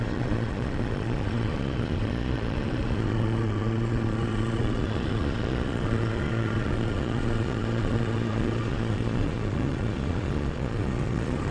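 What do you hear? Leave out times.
Kawasaki ZX-10R sport bike's inline-four engine running at a steady cruise, its note held at a constant pitch, under a constant rush of wind noise.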